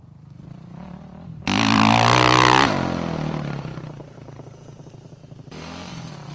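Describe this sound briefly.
Off-road dirt bike engines revving hard on steep descents and climbs, in loud bursts with quieter stretches between.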